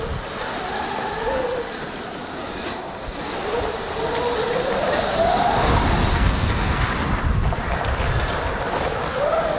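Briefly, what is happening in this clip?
Electric dirt bike motor whining, its pitch rising and falling with the bike's speed.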